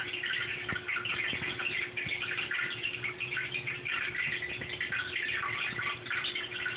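Water in an aquarium tank trickling and dripping continuously in a fine irregular patter, over a faint steady hum.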